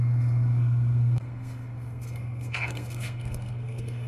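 A steady low hum that is loud at first and drops sharply about one and a half seconds in, then continues more quietly. Near the middle there is a brief click and a scrape of tongs in the wok.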